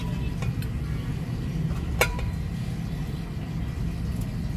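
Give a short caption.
A metal knife clinking against a stainless steel bowl.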